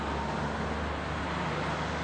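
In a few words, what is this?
vehicle engine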